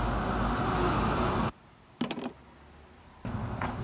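Steady room noise, a low hum with hiss, that cuts out abruptly less than two seconds in. A couple of sharp clicks follow in the near quiet, and the noise returns suddenly near the end.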